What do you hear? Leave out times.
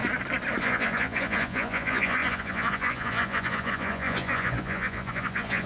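Repeated dull thuds of a pole being rammed into clay soil to open post holes, at an uneven pace.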